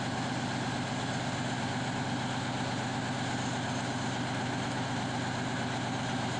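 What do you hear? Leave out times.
Heavy diesel truck engine running steadily at a constant low speed.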